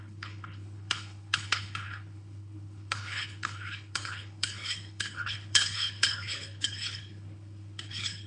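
A spoon scraping and clinking against a ceramic bowl in quick, irregular strokes as coconut milk is scraped out of it.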